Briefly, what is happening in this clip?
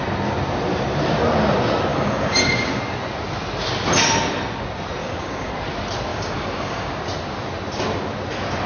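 Car body-shop assembly line with KUKA industrial robot arms working, a steady mechanical din.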